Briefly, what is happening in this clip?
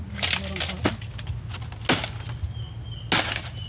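Machete hacking at the stalk of a nipa palm fruit bunch: a string of sharp chopping strikes, irregularly spaced with pauses between them, several of them very loud. The stalk is tough and does not come free.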